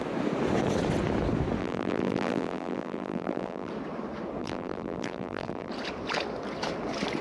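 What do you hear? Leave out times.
Wind on the microphone.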